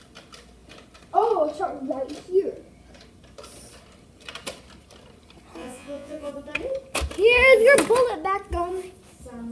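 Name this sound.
toy blaster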